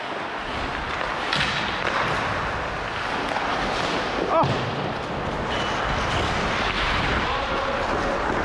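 Ice hockey skating on a rink: skate blades scraping the ice under a heavy low rumble of wind buffeting a body-worn camera's microphone as the wearer skates.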